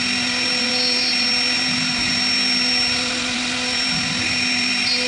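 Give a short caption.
CNC router spindle running at speed while its small straight bit cuts engraved grooves into a wooden door panel: a steady high whine over a steady hum and the noise of the cut.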